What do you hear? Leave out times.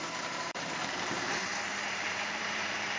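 Electric countertop jug blender switched on and running loud and steady, chopping apple chunks and other fruit into a smoothie.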